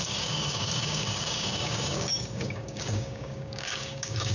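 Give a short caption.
Kitchen tap running into a sink in three bursts as it is turned on and off to rinse a baby's teething toy, with small knocks and clatter of the toy being handled between the bursts.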